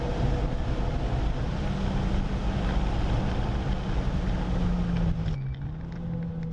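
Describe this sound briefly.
A car's engine heard from inside the cabin while lapping a race track, with heavy wind and road noise.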